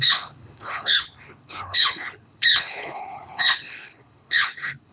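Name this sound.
parrot chick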